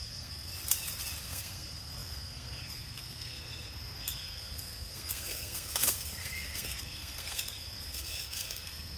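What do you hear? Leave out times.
Outdoor ambience among dry leaves: a constant low wind rumble on the microphone under a steady high-pitched hum, with scattered clicks and rustles and a few faint short chirps.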